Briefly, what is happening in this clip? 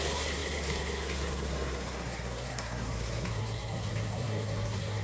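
Digitrac PP51i tractor's diesel engine running steadily under load while pulling a double 20-disc harrow through soil.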